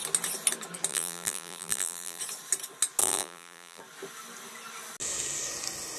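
Chopped onions frying with salt in a stainless steel pot, crackling with many quick ticks as they are stirred, then settling into a steady sizzle near the end.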